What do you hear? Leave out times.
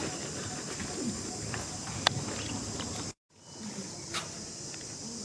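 Steady high-pitched drone of an insect chorus, with a few faint clicks and rustles in dry leaf litter.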